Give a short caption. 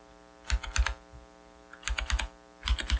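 Typing on an Ortek MCK-84 mechanical keyboard with Alps SKCM Brown tactile switches, a steel plate, an aluminium case and DSA keycaps.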